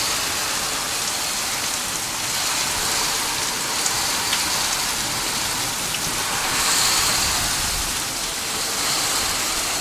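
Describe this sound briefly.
Heavy rain pouring steadily onto corrugated metal roofs.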